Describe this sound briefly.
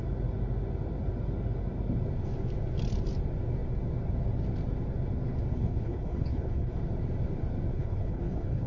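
Steady low rumble of a car running, with no rise or fall in pitch.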